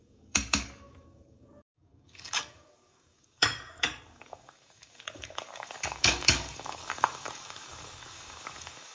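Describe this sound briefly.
A wire strainer clinking and crisp fried potato chips rustling.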